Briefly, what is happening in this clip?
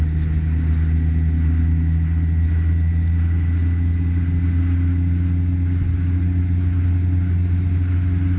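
A road vehicle's engine running steadily at road speed, recorded on board, with tyre and wind noise.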